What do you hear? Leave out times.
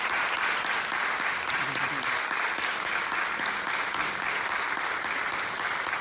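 Audience applauding.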